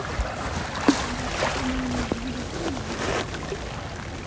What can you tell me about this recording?
Soundscapes > Nature
Waves beach rain
Sounds of Saména beach in Calanques National Park.
Calanques, beach, nature